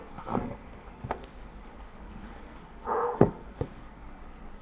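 Plastic-bagged vacuum cleaner extension tubes and nozzles being handled and set down, giving several short knocks. One short pitched call, like a small dog's yelp, comes about three seconds in.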